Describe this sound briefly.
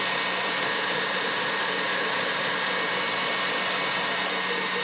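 Steady whir of an electric motor running without a break, with a constant low hum.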